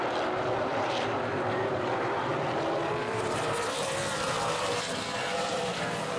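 Super late model stock cars' V8 engines running hard around the oval, several engine notes blended together, their pitch dipping and rising again about three to four seconds in as the cars pass and lift through a turn.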